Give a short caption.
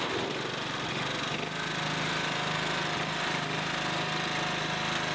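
Small garden-tractor engines running steadily under load: a John Deere garden tractor and a child's mini tractor pulling against each other on a chain in a tug of war.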